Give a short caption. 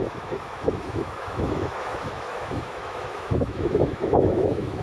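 Freight train of tank wagons hauled by an SNCF BB 26000-class electric locomotive passing close by: the noise builds as it approaches.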